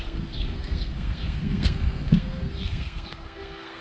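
Footsteps of a person walking along a stream bank, heavy thuds about three a second with brushing through vegetation, picked up close by a body-worn camera; they stop near the end. Faint high chirps repeat above them.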